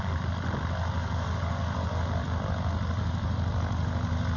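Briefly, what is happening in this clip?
Radial engine of a North American T-6 Texan-type trainer taxiing at low power on a grass strip.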